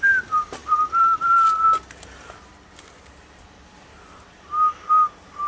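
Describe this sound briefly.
A person whistling a short tune.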